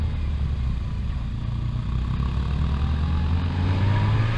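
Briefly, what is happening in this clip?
Touring motorcycle engine running under way, heard from the rider's helmet with wind rushing over the microphone.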